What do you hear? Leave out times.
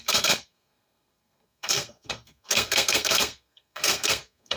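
Electric typewriter being typed on.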